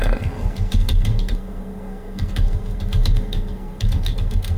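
Typing on a computer keyboard: quick runs of key clicks in three bursts, as a terminal command is typed and entered.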